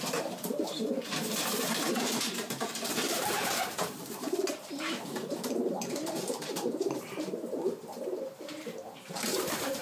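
Racing pigeons cooing in their loft: low, repeated coos that go on with short breaks.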